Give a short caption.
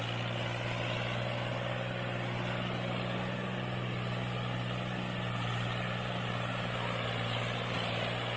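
A tractor engine running steadily with a low, even throb: a recorded engine sound laid over footage of a toy tractor, not the toy's own motor.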